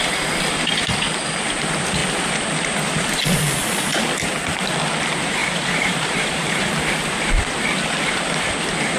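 Steady rush of water, with a few sharp clicks and knocks about half a second in and around three and a half seconds in, and a low thump near the end.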